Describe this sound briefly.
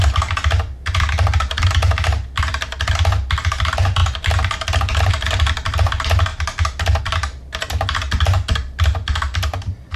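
Fast, continuous typing on a Cooler Master CK552 full-size mechanical keyboard with Gateron Red linear switches: a dense run of key clacks broken by a few brief pauses.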